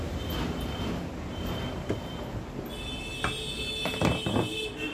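A screwdriver working a screw out of a plastic clothes iron's body, with a few sharp clicks and scrapes in the second half, over a steady mechanical rumble.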